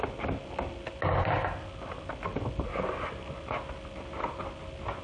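Handling noise from a clear plastic face visor: two sharp plastic clicks about a second in, a moment apart, then faint rustling and small taps.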